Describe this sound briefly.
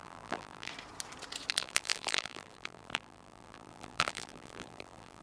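Folded paper leaflet from a Kinder Surprise capsule being unfolded and handled.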